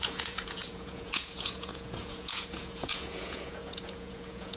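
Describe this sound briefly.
Small metallic clicks and clinks from the steel slide, guide rod and recoil spring of a 1911 pistol being handled and fitted together during reassembly.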